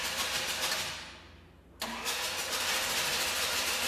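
Electric starter cranking the John Deere 35G's Yanmar diesel engine with its glow plugs removed, to blow water out of the cylinders through the glow plug holes. There is a short bump that winds down, then about two seconds in the starter is held and the engine turns over steadily with an even pulse, without firing.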